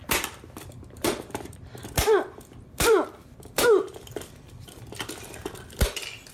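About eight hard strikes on a plastic toy robot, roughly one a second, as it is being smashed apart. A short falling grunt follows three of the blows in the middle.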